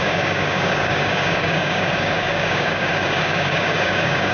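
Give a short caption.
A 1990 JCB 1700B backhoe's Perkins four-cylinder diesel engine running steadily.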